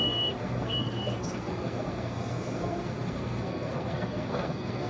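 Commuter train door warning beeps, two high half-second beeps and a short blip in the first second and a half, then the steady hum of the railcar standing at a station platform, heard from inside the carriage.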